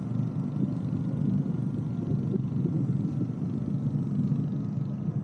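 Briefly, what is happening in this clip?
Electric skateboard rolling along a paved path: a steady low rumble of the wheels on the road surface.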